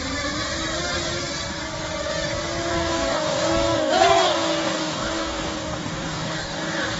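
Parrot Rolling Spider mini quadcopter's small motors and propellers whining as it lifts off and flies, the pitch wavering. About three and a half seconds in it grows loudest, with a brief rise in pitch, as it passes close.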